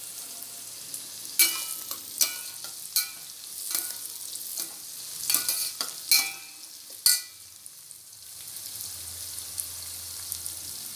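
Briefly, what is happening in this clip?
Shallots and garlic sizzling in hot oil in a stainless steel pot, with a steady hiss.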